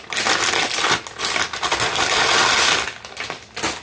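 Plastic packaging crinkling and rustling as it is handled, in irregular bursts that die away near the end.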